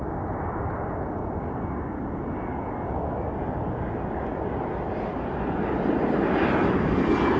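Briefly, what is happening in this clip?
Boeing 737-400's CFM56-3 turbofan engines on approach to land: jet noise with a high whine over a deep rumble, growing steadily louder as the airliner nears. It is loudest as it passes low overhead.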